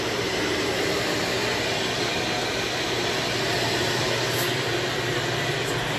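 Steady, even background hiss, with a couple of faint clicks in the last two seconds.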